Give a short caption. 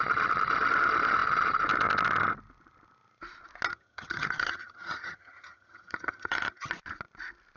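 BMW R1200GS Adventure's boxer-twin engine running.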